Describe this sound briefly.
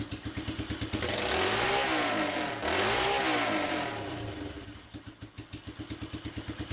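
Kawasaki 250TR single-cylinder four-stroke engine, fitted with a vintage Bison-style muffler, running on the stand.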